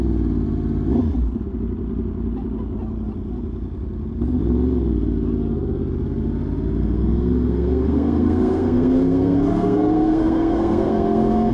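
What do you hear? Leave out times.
Yamaha R1's inline-four engine under way, its pitch climbing as the throttle is opened and dropping as it is eased off, several times over.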